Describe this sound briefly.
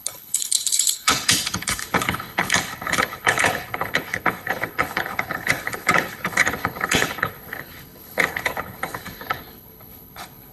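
Hand ratchet with an 8mm socket clicking in quick runs as it undoes the nuts holding a spoiler to a car's boot lid.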